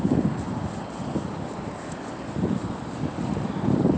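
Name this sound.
wind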